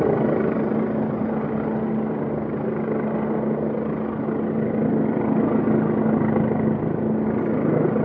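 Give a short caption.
Police Eurocopter EC145 helicopter hovering overhead: a steady drone of main rotor and twin turbines, swelling and easing slightly in loudness as it holds position.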